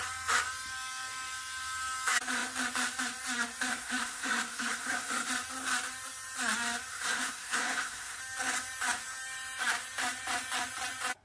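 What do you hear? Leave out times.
Harbor Freight Drill Master rotary tool running at high speed, its small engraving bit grinding into oak with a constant scratchy rasp over the motor's whine.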